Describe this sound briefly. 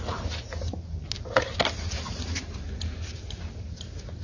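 A stressed bat in a plastic tub clicking: rapid, irregular sharp clicks, with a few louder scrapes and knocks between them.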